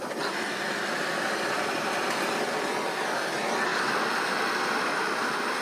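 Gas torch flame burning with a steady hiss, heating a rusted, seized exhaust manifold stud and nut until they glow cherry red to break them loose. The hiss eases off near the end.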